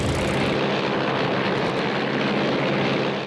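Piston engine of a light propeller aircraft droning steadily in flight, with a low hum and a rough, even texture. It dips briefly near the end.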